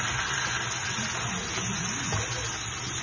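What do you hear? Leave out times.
Raw chicken pieces frying in hot oil with garlic and onion in a nonstick pan: a steady, dense sizzle as the meat goes in and is turned with a spatula.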